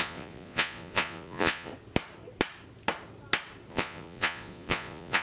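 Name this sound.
forging hammer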